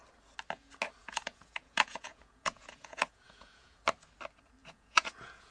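Irregular sharp plastic clicks and taps from a plastic pry tool pressing parts back down inside a JBL Charge4 speaker's plastic housing.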